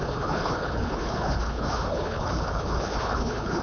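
Steady outdoor background noise with a low rumble underneath; no single sound stands out.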